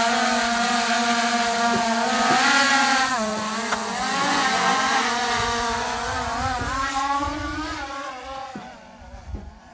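Quadcopter drone's propellers buzzing, the pitch wavering up and down as it manoeuvres. The buzz fades away over the last few seconds as the drone flies off.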